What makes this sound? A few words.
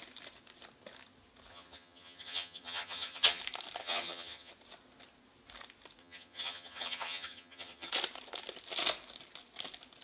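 foil wrapper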